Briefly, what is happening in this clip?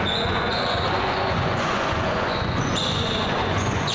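Basketball game on a hardwood gym floor: the ball bouncing and sneakers squeaking in short, high chirps several times, over indistinct voices.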